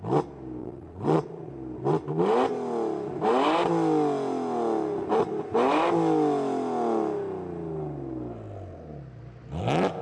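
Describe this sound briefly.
BMW E46 330i straight-six engine free-revved again and again through an open valved exhaust with free-flow headers and a small resonator. Each rev climbs quickly and falls away slowly.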